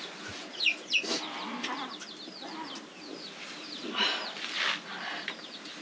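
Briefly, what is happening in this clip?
Domestic chickens calling from the yard: a scattered run of short, high, falling clucks and peeps.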